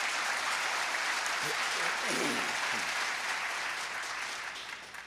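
Audience applauding steadily, then dying away near the end.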